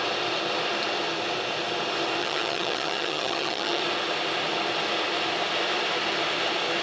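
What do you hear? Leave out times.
Hot-air rework station blowing a steady hiss of hot air (300 °C, airflow setting 6) onto a surface-mount chip to melt its solder for desoldering.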